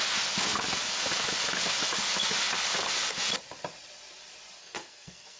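Sausage sizzling and crackling as it browns in hot olive oil in a steel pot. It cuts off suddenly about three seconds in, leaving a quiet room with one knock a second and a half later.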